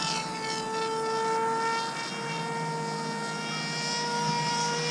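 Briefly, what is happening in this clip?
Electric motor and propeller of a foam-wing RC plane whining.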